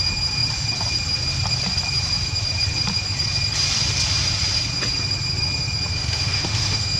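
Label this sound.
insects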